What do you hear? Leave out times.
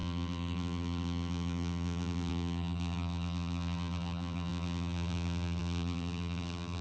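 Cars doing burnouts: engines held at steady revs while the drive wheels spin on the tarmac, with a dense tyre hiss over the engine note. The revs shift down and back up a few times.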